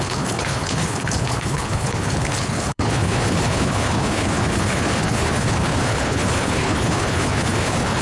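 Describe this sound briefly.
Recorded rain ambience track: a steady hiss of rain with scattered crackling drops.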